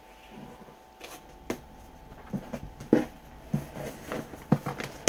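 Scattered clicks, snips and taps of scissors and a glued paper-wrapped box being handled, starting about a second in and growing busier toward the end.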